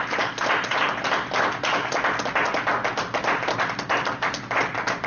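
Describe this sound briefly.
A small audience applauding.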